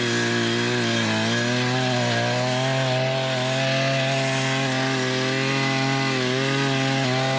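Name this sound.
chainsaw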